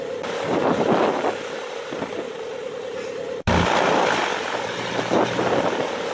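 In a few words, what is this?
aircraft engine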